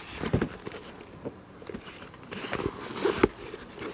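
A fabric tool bag being handled and moved about: irregular rustling of its stiff nylon cloth with light knocks and bumps, the rustle strongest about three seconds in.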